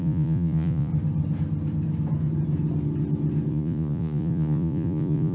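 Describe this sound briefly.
A steady low drone made of several held tones.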